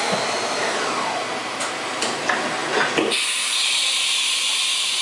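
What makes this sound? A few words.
CNC mill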